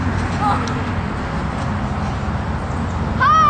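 Steady outdoor background with faint high chirps, a brief pitched vocal sound about half a second in, and a loud, high-pitched wavering cry or yelp near the end.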